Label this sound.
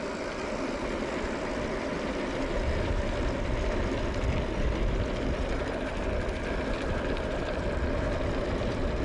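bicycle ride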